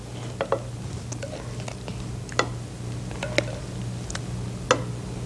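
A spoon clicking and scraping against a clear mixing bowl as scrambled eggs are scooped out onto a plate: about half a dozen light, scattered clicks, over a steady low hum.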